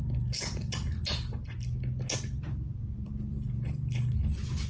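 A person chewing a crisp native guava with loud, sharp crunches, three of them in the first two and a half seconds, then softer chewing.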